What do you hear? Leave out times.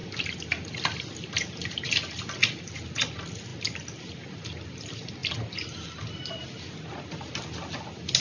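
Tap water running into a plastic colander of vegetables in a stainless steel sink, with irregular splashes and clicks as hands rub and turn the wet leafy greens.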